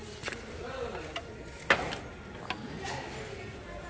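Clicks and knocks of ornaments being handled on a metal store shelf, with one sharp knock about two seconds in, over faint background voices of a shop.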